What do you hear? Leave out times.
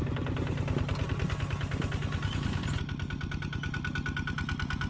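Single-cylinder diesel engine of a two-wheel walking tractor running under load as it pulls a trailer loaded with straw: a rapid, even chugging.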